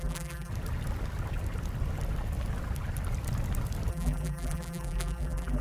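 Steady rushing-water noise, deep and rumbling, with scattered faint crackles and no pauses.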